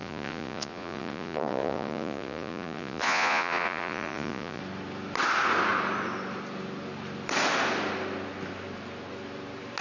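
Cricket bat striking weighted training balls: four loud cracks about two seconds apart, after a fainter one, each followed by a long echo through the hall, over a steady low hum.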